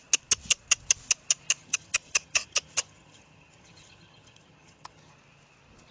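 A rapid run of about fifteen sharp tongue clicks, about five a second for three seconds, made close to the microphone to urge a young horse to move. One more single click follows a couple of seconds later.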